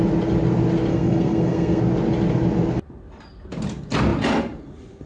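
Microwave oven running with a steady hum, which stops abruptly about two and a half seconds in. About a second later there are two sharp clicks as the oven door is unlatched and swung open.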